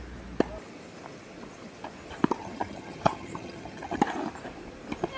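Tennis balls being struck by rackets and bouncing on a hard court during a rally: a series of sharp, short pocks, irregularly spaced.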